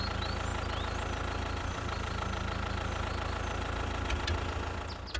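A tractor engine idling steadily at a constant pitch, fading out a little after five seconds in. A few sharp clicks come near the end.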